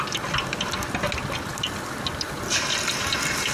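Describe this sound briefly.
Chicken pieces sizzling as they go into hot oil in a pot over a wood fire.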